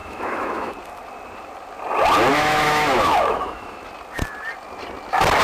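Electric motor and propeller of an FPV model airplane, picked up on board: about two seconds in the motor spools up, holds for roughly a second and spools back down. A sharp click follows, then a loud rush of noise near the end.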